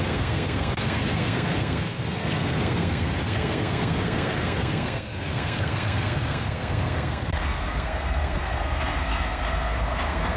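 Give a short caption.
Freight wagons rolling past on the track.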